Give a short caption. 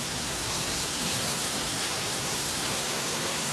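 Heavy rain pouring down onto a road in a torrential downpour: a dense, steady hiss.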